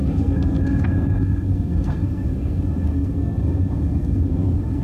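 Jet airliner's engines and wheels rumbling, heard from inside the passenger cabin during the take-off roll: a steady low rumble with a faint steady tone, stepping up in level right at the start, and a couple of light knocks.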